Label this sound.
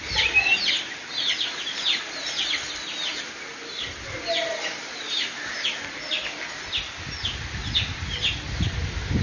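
chick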